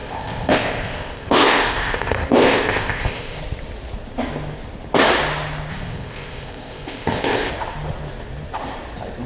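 A bite rag snapped and slapped hard against the floor while a young dog is worked on it: about five sharp cracks, the loudest two or two and a half seconds in, each ringing briefly in a metal-walled hall.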